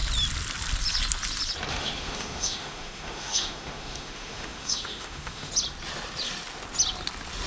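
Bird chirping: short, high chirps that sweep downward, about one a second. In the first two seconds they sit over the hiss of water spraying from a leak in a black plastic hose.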